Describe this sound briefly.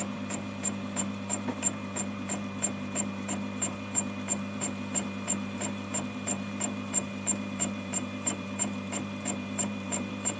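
Home-made fly-cutter on a milling machine taking a facing cut across a metal plate.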